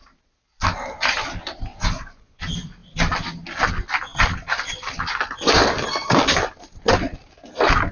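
Footsteps crunching on a gravel path at a walking pace, starting after about a second of silence.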